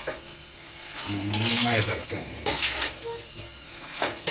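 Steel spoon stirring chicken roast in a large metal pot. It scrapes and knocks sharply against the pot's side several times, over a light sizzle from the hot masala.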